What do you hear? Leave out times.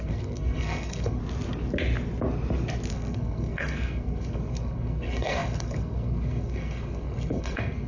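Hands kneading a stiff, sticky peanut-butter dough in a bowl: soft squishing and pressing, with irregular sharp knocks.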